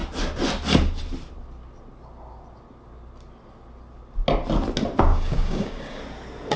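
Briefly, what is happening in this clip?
A small knife slitting the packing tape on a cardboard shipping box in a run of quick scraping strokes.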